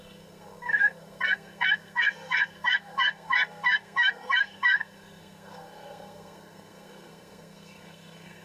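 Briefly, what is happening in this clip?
Turkey calls imitating a wild turkey.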